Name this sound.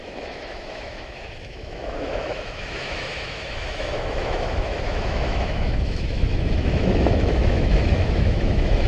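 skis on snow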